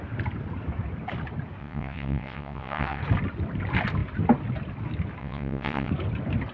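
Wind buffeting the microphone over water lapping, with a few light knocks; no engine is running.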